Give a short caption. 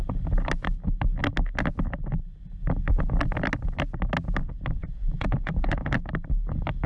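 Kayak in rough water.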